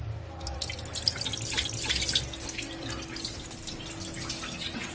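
Water splashing and dripping in a glass bowl as hands rinse raw beef chunks at a stainless steel sink: irregular small splashes and drips.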